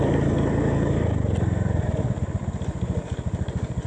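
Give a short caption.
Motorcycle engine running at low riding speed, its pitch dipping and picking up again several times as the throttle is eased and reopened, with scattered knocks and rattles from the bike over rough ground.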